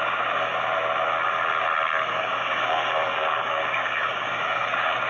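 Military helicopters of the Black Hawk type running close by during a landing: a steady, loud wash of rotor and turbine noise, with a brief break just after the start.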